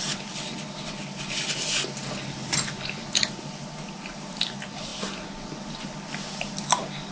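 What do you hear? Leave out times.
A man chewing and crunching crispy fried chicken nuggets.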